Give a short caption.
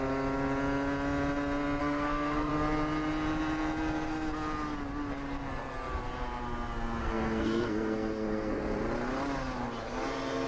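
Motorcycle engine running under way.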